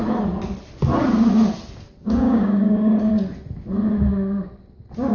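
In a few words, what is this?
dog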